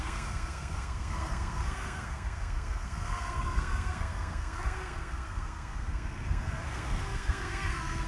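Pirx 7 seven-inch quadcopter's four Brother Hobby Avenger 2507 1700 kV brushless motors spinning Gemfan 7-inch props, taking off and hovering. The motor whine rises and falls in pitch as the throttle is worked, over a steady low rumble.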